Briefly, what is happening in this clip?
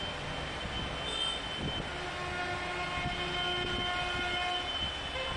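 Steady background rumble of vehicle traffic, with long high-pitched squealing tones that come and go over it.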